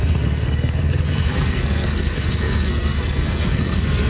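A running engine's steady low rumble.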